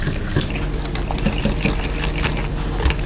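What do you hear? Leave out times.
Wire whisk stirring egg mixture into flour in a glass bowl: a quick patter of small scrapes and clicks against the glass.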